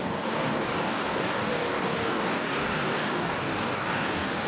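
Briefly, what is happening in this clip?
Steady rushing city-street noise, a continuous roar of traffic and air, with a faint engine hum from passing vehicles.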